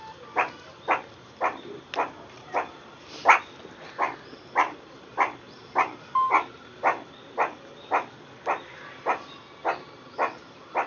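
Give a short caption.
Meerkat calling.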